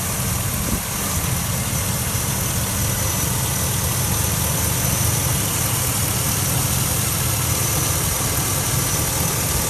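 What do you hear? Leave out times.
A 2012 van's engine idling steadily, heard with the microphone down in the open engine bay.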